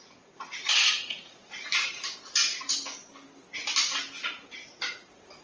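A small cardboard box and a highlighter palette being handled and unpacked: a string of short rustles, scrapes and clicks, the loudest about half a second in.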